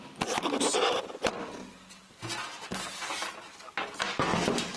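Sheet-metal casing of an electric heater knocking and rattling as its panels are handled and fitted back together: a string of sharp metal knocks with some scraping between them.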